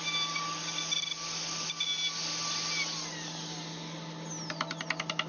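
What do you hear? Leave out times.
Handheld electric plunge router cutting into a thick hardwood board.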